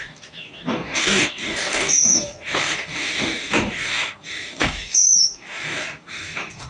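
Two short, high chirps from caged Gouldian finches, about two and five seconds in, among a run of short rustling noises that are the loudest sounds.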